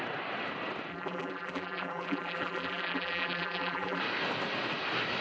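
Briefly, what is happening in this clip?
Boeing 747 freighter's four jet engines on final approach, passing low overhead: a dense rumble that grows louder.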